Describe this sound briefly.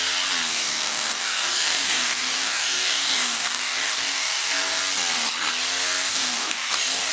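Corded DeWalt hammer drill running in hammer-only mode with a chisel bit, chipping into rock at the bottom of a post hole.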